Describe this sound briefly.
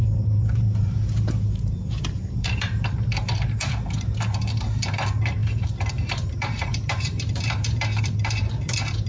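Irregular light metallic clicks and ticks as the mounting bolts of a pressure washer pump are threaded in by hand and the pump housing is handled against the engine, over a steady low hum.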